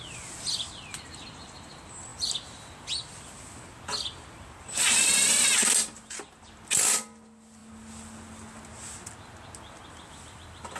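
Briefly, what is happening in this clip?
Cordless drill-driver running screws into the mower engine in short bursts.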